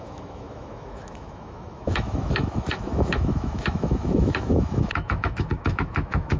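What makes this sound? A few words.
knife chopping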